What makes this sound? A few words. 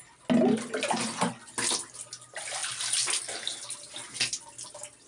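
splashing water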